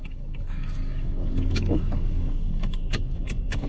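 Ford car engine running with a steady low hum, heard from inside the cabin. Short clicks and small rattles come from about a second in, from things being handled around the driver's seat and centre console.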